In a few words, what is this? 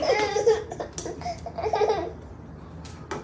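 baby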